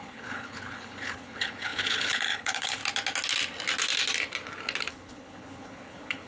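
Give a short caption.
A glass marble running through a translucent plastic marble run: clattering and clicking in bursts as it drops through the tubes and pieces, with a long steady rolling whirr in between while it circles a plastic funnel.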